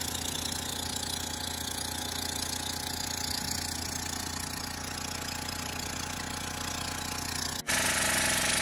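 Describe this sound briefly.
Motorboat engine running steadily at cruising speed with a low, even hum, heard from aboard the wooden boat.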